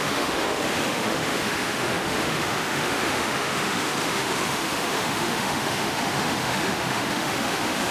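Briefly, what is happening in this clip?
Fast mountain creek rushing over rocks: a steady, unchanging rush of whitewater.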